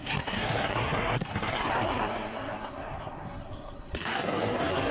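Shotgun shots fired at flushed pheasants: one right at the start, another a split second later, a fainter one about one and a half seconds in, and a sharp one about four seconds in. Each is followed by a long rolling echo.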